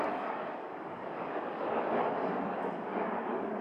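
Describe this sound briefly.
Jet noise from a formation of BAE Hawk T1 jets flying past: a steady rushing rumble that swells and eases a little.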